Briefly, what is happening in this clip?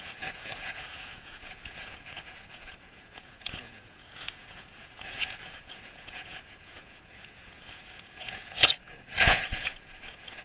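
Scraping and crackling of brush and riding tack as a mule walks through shrubs.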